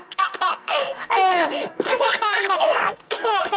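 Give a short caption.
A baby of about seven months laughing in a run of short, high-pitched bursts, on and off.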